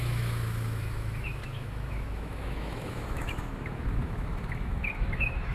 Xinxing Rd., Taipei City - walking on the Road
walking on the Road, Traffic Sound, Birdsong, Dogs barking
Taipei City, Taiwan, May 2014